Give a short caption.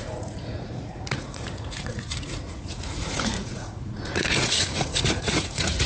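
Hands digging and scraping in loose, stony soil while unearthing sweet potatoes: crumbling earth and crackling roots.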